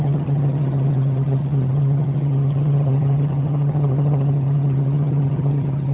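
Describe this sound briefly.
Robinson R44 Raven II helicopter's six-cylinder piston engine and rotors running at a steady pitch, heard from inside the cabin while taxiing to the pad after landing.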